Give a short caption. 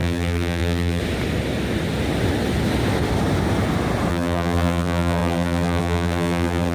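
Surf breaking along a sandy shore: a steady, unbroken rush of waves.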